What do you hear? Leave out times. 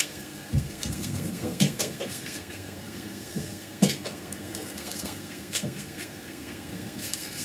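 Flat paintbrush rubbing and scratching paint onto heavy paper in short, irregular strokes, with small clicks between them. A faint steady hum runs underneath.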